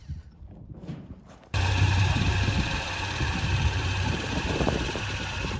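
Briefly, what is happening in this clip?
Corded electric drill boring holes into a large wooden timber beam.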